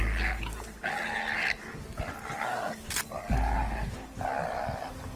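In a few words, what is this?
animals fighting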